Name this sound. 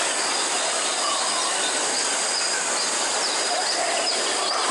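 nestling birds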